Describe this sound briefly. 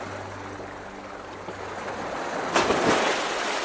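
Sea waves washing and breaking against rocks.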